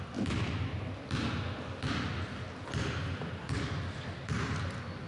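A basketball being dribbled on a hardwood gym floor, steady bounces a little more than one a second, each ringing out in the large hall.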